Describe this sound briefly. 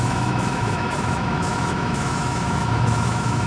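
Compressed-air spray gun hissing in repeated spurts as white paint is sprayed onto wooden chair frames, over a steady mechanical drone.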